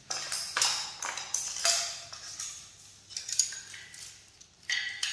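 Light metallic clicks and pings from the metal pedal-mounted kickstand of a Brompton folding bike: about six short knocks, two of them ringing briefly.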